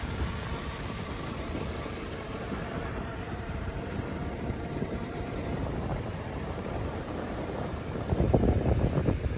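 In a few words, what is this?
drone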